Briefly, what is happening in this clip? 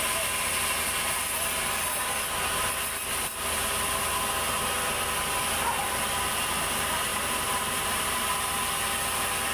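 Sawmill band saw machinery running steadily: a constant mechanical drone with a thin high whine.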